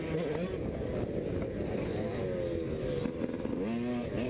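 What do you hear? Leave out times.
Yamaha YZ125 single-cylinder two-stroke motocross engine heard close up from a camera mounted on the bike's front, revving hard and easing off again and again as the rider accelerates, shifts and brakes around the track.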